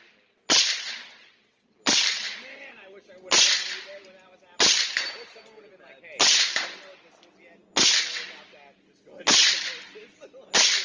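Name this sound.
rifle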